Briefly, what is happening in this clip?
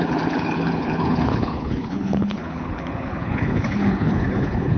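Tracked armoured personnel carrier of the M113 type driving.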